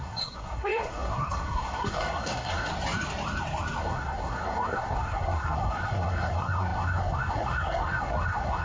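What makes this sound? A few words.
siren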